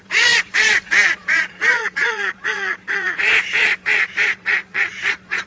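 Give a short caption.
Ducks calling in rapid, repeated quacking runs, in two long loud bouts with quieter calls between them, over a steady low hum.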